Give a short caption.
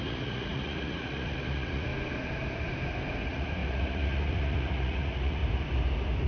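Metro train pulling out of an underground station: its electric traction motors whine.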